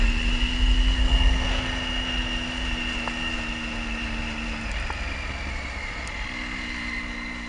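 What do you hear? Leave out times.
Triumph Tiger 800 XC's three-cylinder engine running under way at a fairly steady pitch.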